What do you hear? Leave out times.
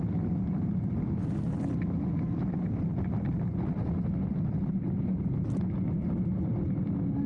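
Steady wind rumble and tyre noise from a Dualtron Thunder electric scooter riding along an unpaved path, with a faint motor whine that rises and falls with speed and scattered small clicks.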